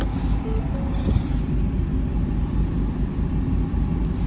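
Ford Focus engine idling, a steady low rumble heard from inside the cabin, with a few faint clicks over it.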